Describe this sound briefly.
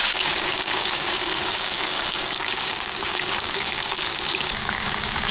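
Hot oil in a large iron kadai sizzling around a whole masala-coated black pomfret.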